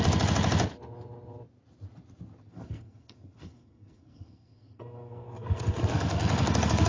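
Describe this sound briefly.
Juki TL2200QVP Mini straight-stitch sewing machine running fast in free-motion quilting, its needle chattering in five bursts that start and stop, with quieter pauses between as the quilt is repositioned.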